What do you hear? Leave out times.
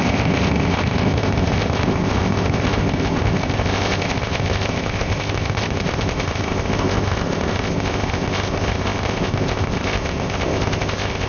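Aircraft engine noise heard on board.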